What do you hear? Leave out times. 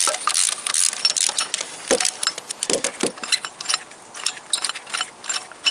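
Socket ratchet wrench clicking in quick runs as a bolt on the engine block is undone, with a few duller knocks of metal in between.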